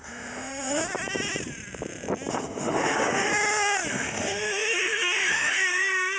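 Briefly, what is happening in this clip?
HPI Savage XL's K5.9 nitro engine revving as the truck drives off, its pitch rising and falling.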